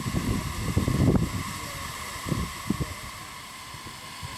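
Small live-steam locomotive (7.5-inch gauge 4-8-4) standing in steam, giving a steady hiss. Irregular low rumbling bursts come over it, loudest about half a second in, with two short ones near the end.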